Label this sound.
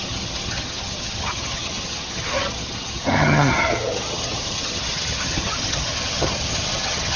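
grilling meat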